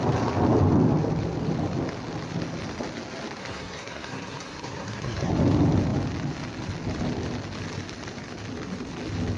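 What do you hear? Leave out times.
Thunder rumbling over steady rain.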